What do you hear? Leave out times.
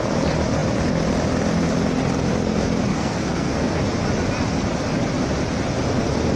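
Fast river water rushing over rocks, with an off-road 4x4 jeep's engine running steadily underneath.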